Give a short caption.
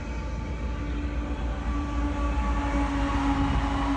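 Empty flatcars rolling past on the rails, with occasional sharp clicks of wheels over the track.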